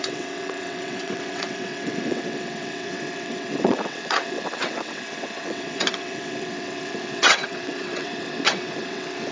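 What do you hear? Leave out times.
Hand work on a bulldozer's steel frame.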